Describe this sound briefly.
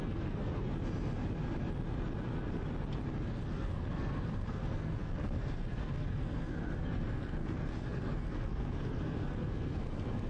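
Steady road and wind noise inside a car at highway speed, a constant low rumble.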